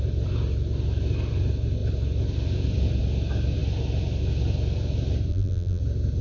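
Steady low rumble of a Toyota Hilux's 1GD four-cylinder turbo-diesel engine idling.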